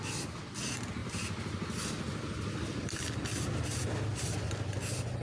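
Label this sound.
spray can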